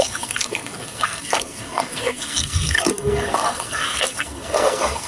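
Hands squeezing and crumbling clumps of gritty wet cement in a plastic tub of grey slurry: irregular wet squelches, splashes and drips with short gritty crackles.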